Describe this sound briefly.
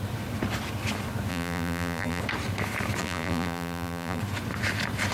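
Handling noise from a rubber-gloved hand on a plastic computer case.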